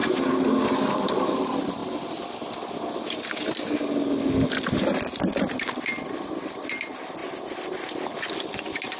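Hand tools working on engine parts: scattered metallic clicks and clinks with short scraping sounds, a cluster of sharper clicks about halfway through and again near the end.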